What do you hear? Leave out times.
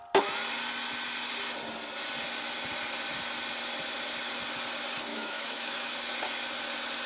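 Table saw running and cutting wood.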